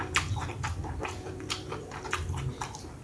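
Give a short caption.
A person chewing a mouthful of instant noodles and rice at close range, with many small, irregular wet mouth smacks and clicks. Quiet, with no talking.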